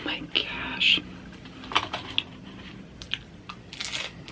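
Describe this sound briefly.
Close-miked chewing and crunching of crisp flatbread pizza, with irregular small clicks, crackles and wet mouth noises; a few louder crunches stand out among the softer chewing.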